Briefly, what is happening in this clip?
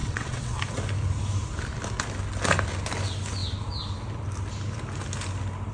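A knife slitting and hands peeling apart a charred, grilled banana-leaf wrapping: dry leaf crackling and rustling in scattered small clicks.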